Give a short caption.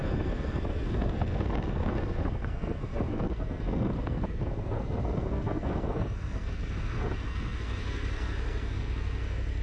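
KTM 1290 Super Adventure R's V-twin engine running at low road speed while riding, mixed with wind rushing over the microphone.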